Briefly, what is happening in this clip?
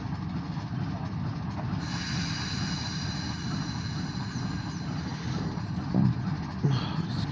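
Short freight train of grain hoppers at a distance, heard from inside a car.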